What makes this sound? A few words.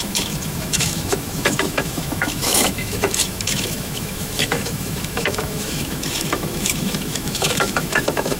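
bamboo poles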